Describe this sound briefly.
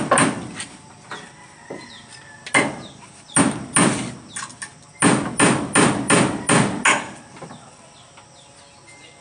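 Hand hammer striking the wooden framing, in irregular runs of two to five sharp blows with short pauses between.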